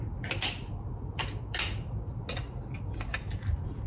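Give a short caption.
Knife blade scraping and tapping crushed garlic out of a garlic press.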